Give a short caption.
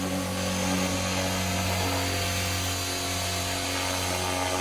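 Align T-Rex 500 DFC electric RC helicopter in flight: a steady whine from its motor and drive gears with the rush of the spinning rotor blades.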